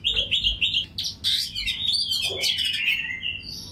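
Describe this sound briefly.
Oriental magpie-robin singing a long, nearly unbroken stream of quick, varied chirps and whistles.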